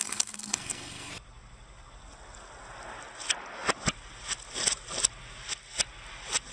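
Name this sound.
car tyre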